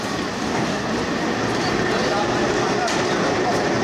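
Vintage electric tram creeping slowly along its rails up to a stop, with the low chatter of waiting people over it and a single sharp click about three seconds in.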